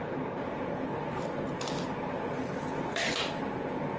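A few faint light clicks, then a sharp double click about three seconds in: a beading needle or hard plastic bead tray knocking against the glass-topped table while seed beads are picked up for a bead loom. A faint steady room hum runs underneath.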